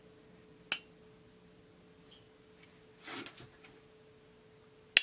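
Sharp metallic clicks as alignment pliers work a metal clamp onto a Husqvarna 350 chainsaw's intake. There is one click about a second in and a short scrape midway. A louder click near the end rings briefly, under a steady faint hum.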